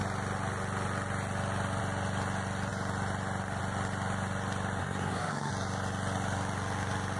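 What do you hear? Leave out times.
Engine-driven hot air balloon inflator fan running steadily, blowing cold air into the balloon envelope during cold inflation. The engine note is even and unchanging.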